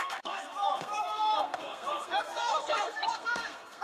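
Several men shouting and cheering over one another on a football pitch just after a goal goes in, with a few sharp knocks or claps among the voices.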